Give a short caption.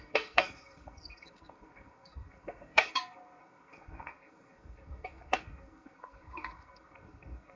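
Wet slate pencils and bars knocking and clinking against a steel bowl and against each other as they are handled, with several sharp separate knocks.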